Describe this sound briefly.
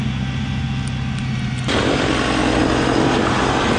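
Kubota LX2610 compact tractor's three-cylinder diesel engine running steadily under load while its LX2980 front snowblower throws snow.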